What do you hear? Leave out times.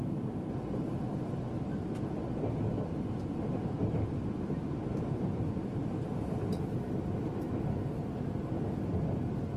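Steady running noise of an E2-series Shinkansen train, heard inside the passenger cabin: a low rumble of wheels and running gear.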